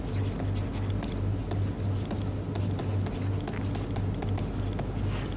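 A stylus writing on a tablet screen, heard faintly as irregular small taps and scratches over a low steady electrical hum.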